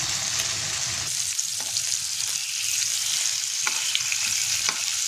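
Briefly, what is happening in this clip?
Kingfish steaks coated in a ginger-garlic, pepper and turmeric marinade shallow-frying in coconut oil, with a steady sizzle. A few light clicks come from a steel spoon against the pan as the pieces are turned.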